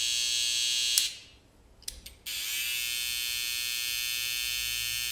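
Babyliss Skeleton FX cordless hair trimmer running with a steady high buzz, switched off a little over half a second in, then, after a couple of clicks, switched on again for about three seconds and off. Its cam follower has just been replaced to quiet its noise.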